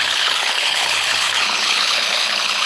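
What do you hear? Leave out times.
Electric rotary polisher running steadily with a high motor whine as its wool and foam buffing pads spin against a fiberglass boat hull, buffing the oxidized gel coat to a shine.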